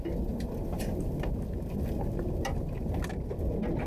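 Inside the cab of the F-150 Lightning Switchgear electric truck driving over a rough grass field: a steady low rumble of tyres and suspension, with scattered sharp knocks and rattles.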